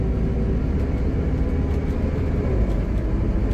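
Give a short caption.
Volvo B7TL double-decker bus under way, heard from inside the cabin: its seven-litre six-cylinder diesel and driveline run with a heavy rumble and a loud hoover-like whine.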